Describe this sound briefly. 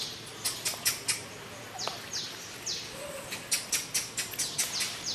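Birds chirping.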